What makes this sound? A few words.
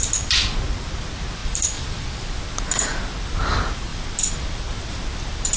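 computer mouse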